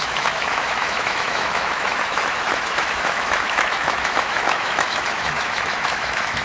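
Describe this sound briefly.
Audience applauding.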